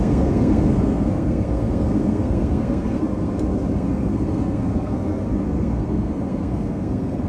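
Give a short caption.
Cabin noise of an Airbus A321neo rolling out on the runway after landing.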